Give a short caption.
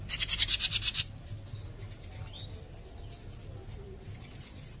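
Jenggot mini songbird giving harsh, rasping rattle calls, the 'besetan' kept as a master voice for training other songbirds.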